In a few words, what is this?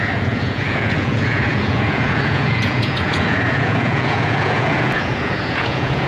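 rooster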